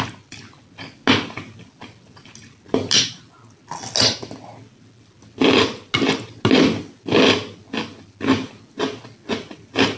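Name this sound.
chewing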